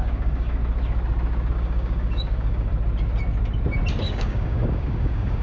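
Metal clinks and clanks, about two to four seconds in, as the rear door latch of a box truck is worked open, over a steady low engine rumble.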